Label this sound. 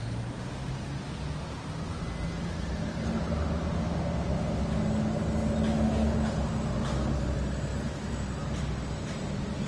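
ferry engine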